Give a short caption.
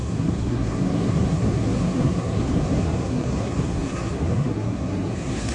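Ocean waves breaking on the shore.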